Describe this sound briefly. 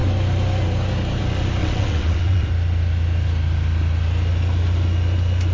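Side-by-side UTV's engine running steadily under way on a gravel trail, heard from the driver's seat over tyre and road noise.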